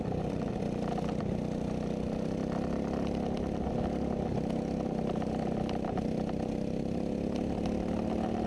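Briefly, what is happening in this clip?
Racing go-kart engine at high revs, its pitch dropping as it slows for corners and climbing again on the straights, several times over.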